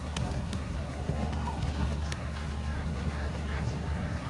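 Hoofbeats of a cantering horse on arena sand, fading as it moves away, over a steady low rumble. A run of short high chirps comes in about two seconds in.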